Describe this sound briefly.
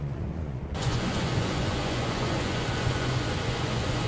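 Jet airliner flight-deck noise: a deep, steady rumble on the runway.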